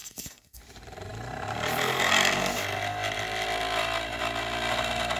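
Homemade 3D-printed pulse motor: after a few clicks its rotor spins up on its steel shaft, a hum that rises in pitch and grows louder over the first two seconds, then runs steadily.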